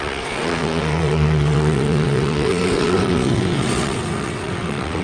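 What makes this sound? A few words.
jet airliner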